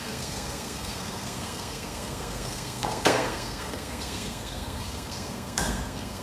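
Food sizzling in a frying pan, a steady crackling hiss. Two sharp clatters of kitchenware cut in, about three seconds in and again near the end.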